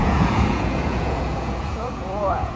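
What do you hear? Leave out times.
A pickup truck passing on the road.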